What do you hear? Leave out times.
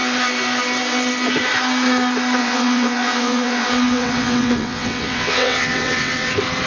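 Corded electric palm sander running steadily with a constant motor hum as its pad scrubs across the hood of a 15 hp Johnson outboard.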